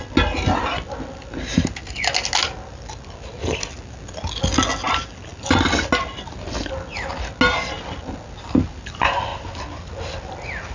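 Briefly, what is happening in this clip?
Metal spoons clinking and scraping in stainless steel bowls, with close-up chewing, in irregular sharp clicks.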